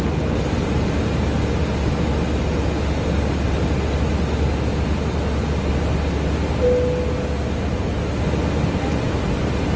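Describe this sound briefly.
Steady cabin noise inside a jet airliner climbing after take-off: engine and airflow noise, a deep rumble with a faint steady hum over it.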